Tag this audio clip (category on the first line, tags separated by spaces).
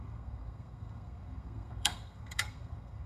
Sound effects > Objects / House appliances
home household lamp switch